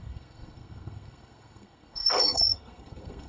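Small motorcycle engine running faintly as the bike rides away, with a short high-pitched squeal about one and a half seconds in and another starting at the very end.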